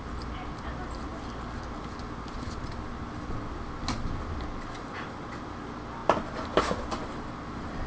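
Trading cards being handled: faint sliding and rustling of cards through the hands, with a few sharp clicks and taps as cards are set down, two around the middle and two louder ones near the end.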